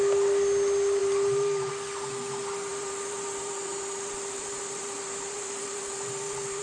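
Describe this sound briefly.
Water-cooled spindle of a small DIY CNC router running with a steady high whine while engraving the top layer off Rowmark engravable plastic.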